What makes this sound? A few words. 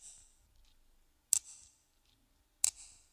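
click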